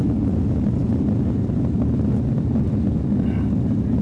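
Jet airliner cabin noise during the take-off roll: the engines at take-off power as the plane accelerates down the runway. It is a loud, steady, deep rumble.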